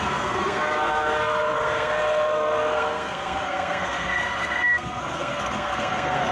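O scale model train's onboard sound system blowing a chime whistle, a chord of several tones held for about two and a half seconds, over the steady running noise of the trains. A single higher tone sounds briefly about three and a half seconds in.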